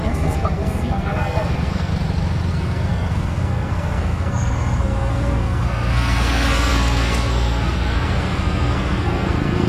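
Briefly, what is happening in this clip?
Engine of a small open-sided passenger vehicle running, with road noise.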